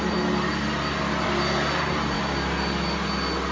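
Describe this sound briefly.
Sanitaire SC679J commercial upright vacuum running steadily on carpet with a constant high whine over the motor's rush.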